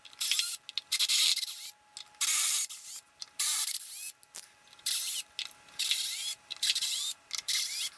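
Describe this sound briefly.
Cordless drill/driver backing Phillips-head screws out of a subwoofer's plate-amplifier panel.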